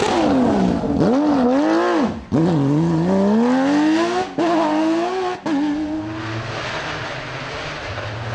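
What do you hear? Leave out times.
Rally car engines at full attack, in several clips one after another. A Porsche 911 GT3's flat-six rises and falls sharply through rapid throttle blips and gear changes. After a cut, other rally cars, including an Opel Corsa Rally4, accelerate hard through quick gear changes. Late on, a steadier, more distant engine note is heard.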